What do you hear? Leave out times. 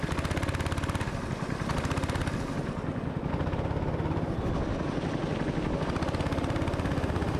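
Go-kart engine running under throttle while the kart is driven through the corners, heard from the driver's seat, with a rapid, even pulse of firing strokes.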